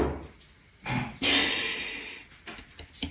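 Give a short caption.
Toilet paper rolls knocked off a stacked wall, falling and bouncing on a tile floor.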